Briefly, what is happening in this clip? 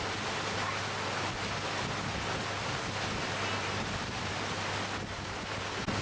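Wind buffeting the microphone over open water: a loud steady rushing, with a low steady hum beneath it.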